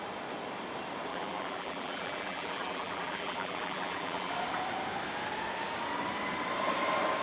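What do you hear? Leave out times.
Boeing 737-300's CFM56-3 turbofan engines at takeoff thrust.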